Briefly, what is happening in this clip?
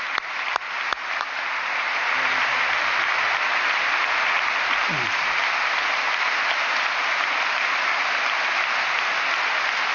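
Large indoor audience applauding steadily.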